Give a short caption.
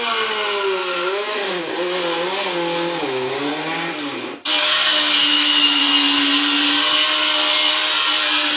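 Kawasaki Z1's inline-four engine held at high revs in a steady drone while the rear wheel spins the bike round in a max turn.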